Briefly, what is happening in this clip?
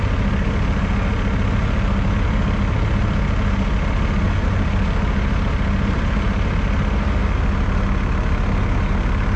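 Heavy vehicle engine idling steadily, a constant low hum.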